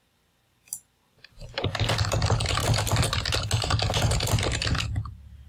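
Typing on a computer keyboard: a couple of single key clicks, then a fast, continuous run of keystrokes from about one and a half seconds in until just before the end.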